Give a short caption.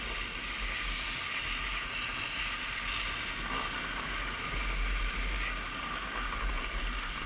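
Drift trike rolling and sliding downhill on asphalt, its wheels hissing on the road under wind rush on a helmet-mounted microphone.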